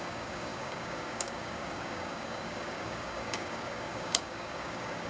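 Three short sharp metal clicks, the loudest about four seconds in, as a T-handle chuck key works the jaws of a wood lathe's scroll chuck to release the workpiece. A steady hiss underneath.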